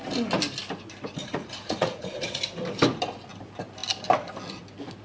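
Hand-made wooden drawers sliding into and out of their slots in a multi-drawer wooden cabinet, wood rubbing and knocking on wood in a run of irregular clicks and knocks.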